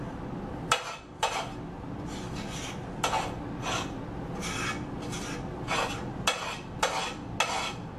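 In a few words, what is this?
utensil scraping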